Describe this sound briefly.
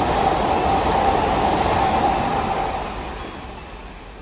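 Odakyu electric train running through the station at speed without stopping: a loud rush of wheels on rail with a steady hum.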